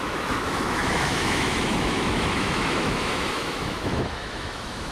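Ocean surf: waves breaking and their foamy wash rushing up over wet sand, with wind buffeting the microphone. The wash swells in the first couple of seconds and eases off about four seconds in.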